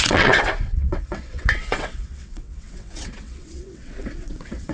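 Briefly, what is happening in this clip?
A kitchen knife cutting through a squash and knocking against a steel plate. It makes a string of sharp clicks and scrapes.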